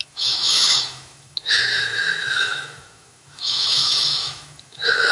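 A woman breathing from the belly while holding a plank: four faint breaths, each about a second long, with short pauses between.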